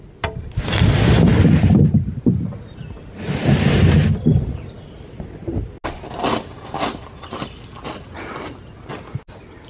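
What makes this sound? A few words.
footsteps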